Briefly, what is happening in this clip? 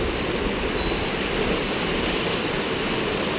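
Mountain stream rushing over rocks and a small cascade, a steady rush of water.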